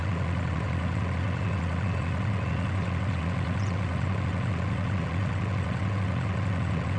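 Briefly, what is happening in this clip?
Heavy truck engine idling.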